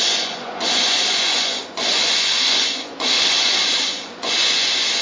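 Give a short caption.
Sheet-metal laser cutting machine cutting aluminium sheet: the loud hiss of the cutting head's assist-gas jet.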